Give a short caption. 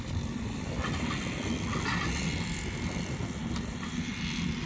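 A vehicle's engine running steadily.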